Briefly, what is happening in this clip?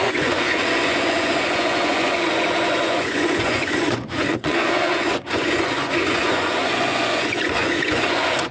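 An 18-volt cordless drill turning a hole saw through wooden wall boards.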